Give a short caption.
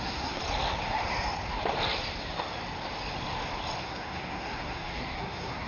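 1/8-scale electric off-road RC buggies running on a dirt track, a steady background of motors and tyres.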